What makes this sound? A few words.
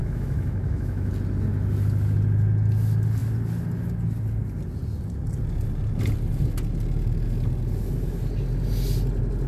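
car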